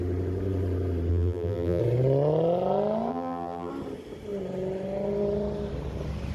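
Maserati GranTurismo V8 accelerating away. A steady low exhaust note gives way to revs climbing for about two seconds, then the pitch drops at an upshift about three and a half seconds in and holds steady in the next gear.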